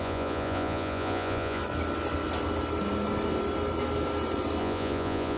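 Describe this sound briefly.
Ice machine's refrigeration compressor running under test, a steady mechanical hum with a thin steady whine above it.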